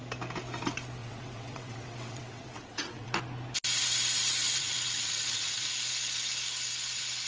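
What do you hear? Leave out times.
Pressure cooker whistle venting.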